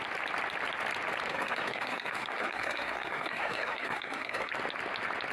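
Stadium crowd applauding: steady clapping from many hands, with no cheering voices.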